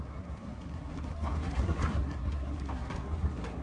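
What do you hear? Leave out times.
Steady low rumble of a car driving, with several louder swells along the way.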